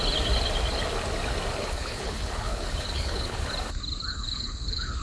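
Masala vadas deep-frying in hot oil, a steady sizzling hiss that cuts off suddenly about three and a half seconds in. A faint repeated chirping runs underneath.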